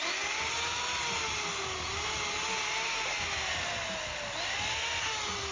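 Bosch GDC 140 marble cutter's electric motor and blade running free with no load, switched on with a rising whine that then sinks slowly in pitch. About four seconds in it revs up again, and it sinks once more near the end.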